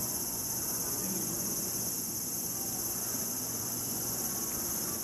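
A steady, loud, high-pitched chorus of cicadas, with a low rumble underneath from an approaching electric locomotive.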